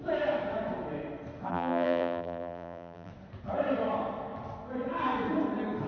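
A person's voice in four phrases, each starting loud and then fading, with no words that the speech recogniser could make out.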